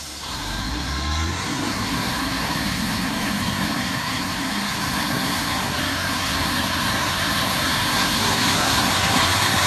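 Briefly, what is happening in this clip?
Diesel train pulling away from the platform.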